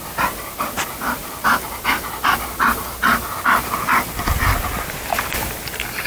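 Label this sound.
dog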